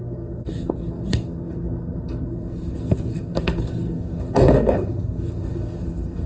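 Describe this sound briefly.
A few sharp knocks on a plastic cutting board over a steady hum.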